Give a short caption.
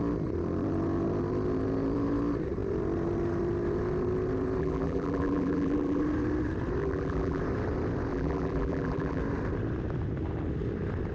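Bored-up 250cc Honda single-cylinder motorcycle engine under way, its pitch climbing through each gear and dropping back at every upshift.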